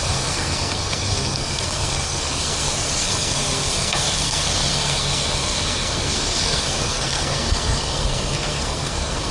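Wild boar rib roasts sizzling steadily on the grate of a Big Green Egg ceramic grill as the glaze goes on, with a faint click about three and a half seconds in.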